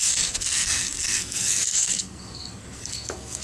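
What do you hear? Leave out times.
Hand wire brush scrubbing rust out of the pilot bushing bore in the rear of a 390 engine's crankshaft.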